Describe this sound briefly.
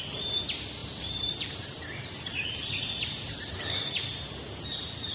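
A steady high-pitched insect chorus.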